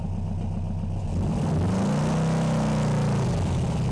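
A homemade open two-seater car's engine idling, then revved once about a second in: the pitch climbs, holds briefly, and drops back to idle near the end.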